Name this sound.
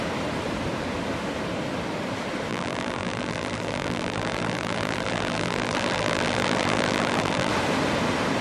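ocean waves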